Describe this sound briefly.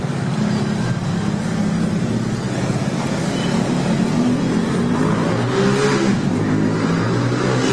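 Road traffic: a steady engine hum from idling motor vehicles.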